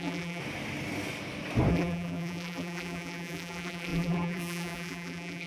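Stainless-steel precision stamping press line running: a steady machine hiss and hum, with a thud from a press stroke about two seconds in and again about four seconds in.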